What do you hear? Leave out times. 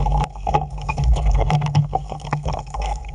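Wind buffeting the microphone of a camera mounted on a small sailing dinghy, with water rushing and slapping along the hull as it sails fast through chop. The rumble surges and eases with the gusts.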